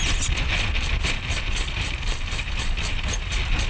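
Wind rumbling heavily on the microphone of a jog cart moving at speed behind a harness horse, with the horse's hoofbeats and the cart's rattle as a quick, even beat. A brief high squeak sounds right at the start.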